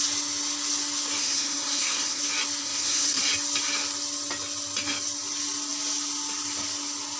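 Fish frying in oil in a pan over a wood fire, sizzling steadily, with a few light clicks about two and a half and four and a half seconds in.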